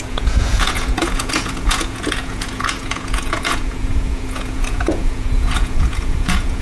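Irregular light clicks and taps of handling noise from fingers holding a small transistor close to the microphone, thickest in the first half and sparser later. A faint steady hum lies beneath and stops about five seconds in.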